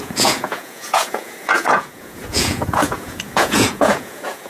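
Handling noise: a string of knocks and clatters of small hard objects being moved about, the loudest two close together just under two seconds in.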